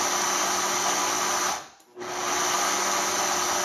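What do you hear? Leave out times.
Countertop blender grinding chunks of fresh coconut meat into grated coconut. It is switched on and off in a run of short bursts.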